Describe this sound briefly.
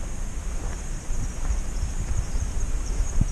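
Footsteps on a dirt trail, a run of soft irregular knocks with low rumble, over a steady high chorus of insects.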